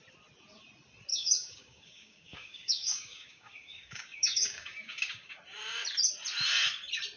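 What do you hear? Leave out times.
Birds chirping.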